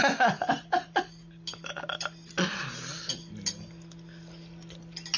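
A metal spoon clinking and scraping against a bowl of tuna salad several times in quick succession, with another scrape about two and a half seconds in. A brief burst of voice near the start is the loudest sound.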